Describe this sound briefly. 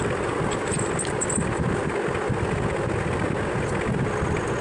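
Handling noise: scattered small plastic clicks and rattles as a button cell is fitted into a lavalier microphone's battery housing and the housing is closed. A steady background noise runs underneath.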